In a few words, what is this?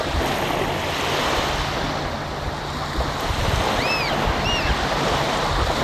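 waves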